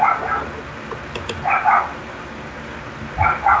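A dog barking faintly in the background: three short barks about a second and a half apart.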